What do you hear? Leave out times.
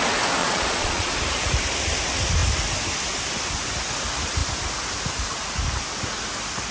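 Small waterfall and creek splashing over rocks.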